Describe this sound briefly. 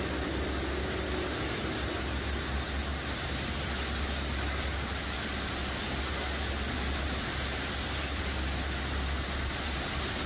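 Brush gantry truck wash working along a truck's side: a steady hiss of water spray against the truck, with a constant low hum from the machinery underneath.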